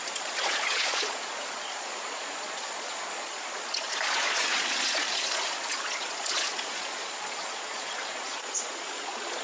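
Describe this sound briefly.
Shallow creek water flowing steadily, broken by repeated splashes and sloshes of water as the stream is waded and a cast net is lifted and worked.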